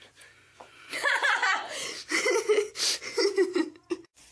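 Children laughing and giggling, starting about a second in: a rising burst of laughter followed by a run of short repeated laughs.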